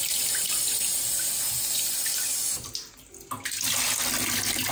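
Kitchen tap running onto raw salmon fillets on a plate in a steel sink as they are rinsed by hand, water splashing. The sound dips briefly about three seconds in, then comes back louder.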